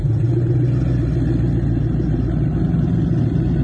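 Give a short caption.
The engines of a Cigarette Racing go-fast speedboat running with a loud, steady, deep rumble at idle while the boat moves slowly.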